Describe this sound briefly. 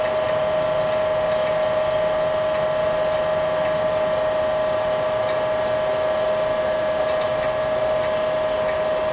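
GE Monitor Top refrigerator's hermetic compressor running steadily with a constant humming tone, working under a fresh refrigerant charge as the evaporator gets cold.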